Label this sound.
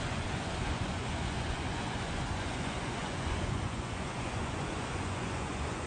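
creek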